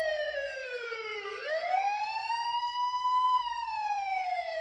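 Siren wailing: one strong pitched tone that slides down, swings back up over a couple of seconds, then slides down again.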